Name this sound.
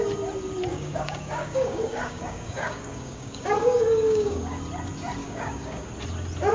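dog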